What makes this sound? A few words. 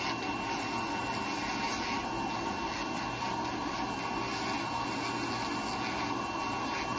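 nail drill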